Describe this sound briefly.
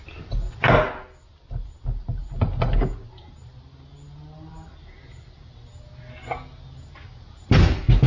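Metal knocks and clanks as the housing of a 1960s Craftsman riding-mower gearbox is worked loose and lifted off its gear stack.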